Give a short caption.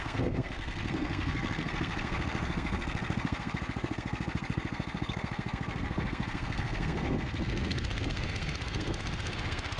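Motor Sich walk-behind tractor's engine running steadily under work, its narrow rotary tiller churning through soil.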